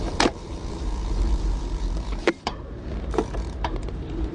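Bicycle riding along an asphalt street, heard on a handlebar-mounted camera as a steady low rumble of wind and road noise, with a few sharp clicks and knocks scattered through it.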